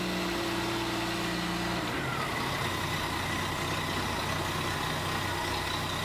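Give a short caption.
MerCruiser 4.3-litre V6 sterndrive engine running, a loud steady mechanical noise.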